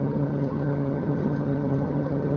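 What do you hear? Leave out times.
Inside a diesel railcar running along the line: a steady engine drone and rumble of wheels on rail.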